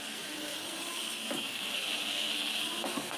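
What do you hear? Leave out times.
Z-scale model railcar running on its track, its tiny electric motor giving a high, steady whine that slowly rises and falls in pitch, with a few faint clicks.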